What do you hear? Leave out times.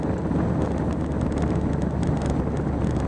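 Car engine and road noise heard from inside the cabin while driving: a steady low rumble with a faint engine hum.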